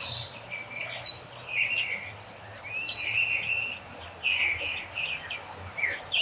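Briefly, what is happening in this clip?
Backyard birds singing and chirping throughout, with rapid runs of repeated notes, over a steady high insect buzz.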